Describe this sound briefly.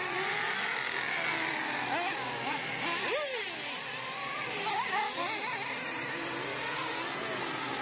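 Several radio-controlled dirt oval race cars running laps together, their motors overlapping and rising and falling in pitch as they speed up and slow for the turns.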